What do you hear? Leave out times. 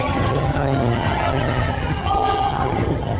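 Futsal ball being kicked and bouncing on a wooden sports-hall floor, a few sharp thuds echoing in the large hall, amid a continual background of shouting and chattering voices.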